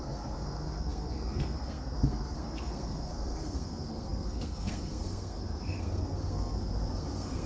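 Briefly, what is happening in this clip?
Steady chorus of crickets, a continuous high-pitched trill.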